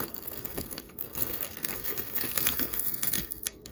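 Plastic bag crinkling irregularly as jewelry pieces are handled and taken out of the bag.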